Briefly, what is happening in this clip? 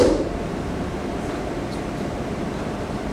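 Bharatanatyam dancer's feet stamping on a wooden floor during an Alarippu adavu.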